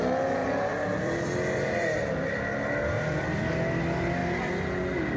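Drag-race cars launching and accelerating hard down the strip. The engine pitch climbs steadily, drops at each upshift about two seconds in and again near the end, then holds.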